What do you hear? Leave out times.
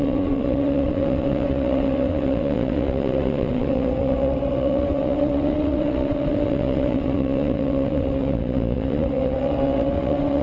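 Kawasaki Ninja sportbike engine running at steady high revs while riding, over a haze of wind noise. The pitch rises and falls gently.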